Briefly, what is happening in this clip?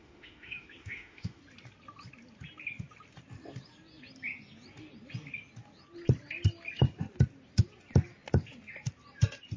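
Stone pestle knocking and crushing garlic cloves on a flat stone grinding slab (sil-nora), sharp knocks.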